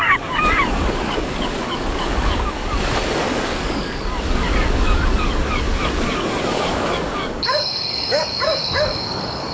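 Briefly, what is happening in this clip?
A sequence of nature sounds.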